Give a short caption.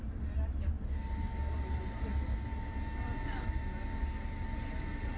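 Tram running slowly along street track, with a continuous low rumble from its running gear and motors.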